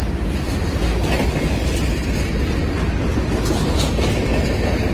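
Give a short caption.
Freight cars of a manifest train rolling past close by: a steady, heavy rumble of steel wheels on rail, with scattered sharp clacks as the wheels cross rail joints.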